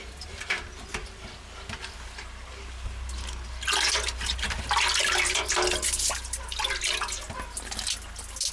Ruský Potok, Ruský Potok, Slovensko - Studňa
Východné Slovensko, Slovensko, 7 August 2020